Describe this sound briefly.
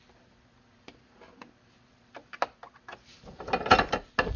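Hand-lever press setting rivets through a Kydex holster shell.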